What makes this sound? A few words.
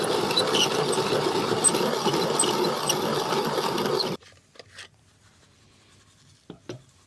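salt mill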